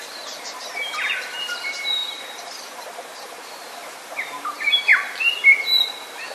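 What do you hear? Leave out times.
Many birds chirping and whistling in short, scattered calls over a steady background hiss.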